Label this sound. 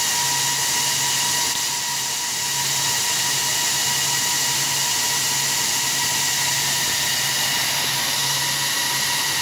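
server fans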